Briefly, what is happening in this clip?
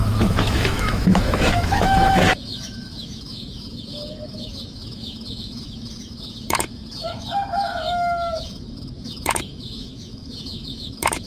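Hands kneading soft, wet bread dough in a metal bowl, squelching and slapping.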